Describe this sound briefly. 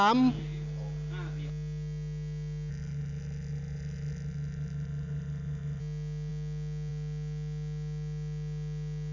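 Steady electrical mains hum on the recording's audio track.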